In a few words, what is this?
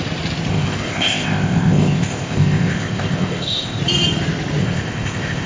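engine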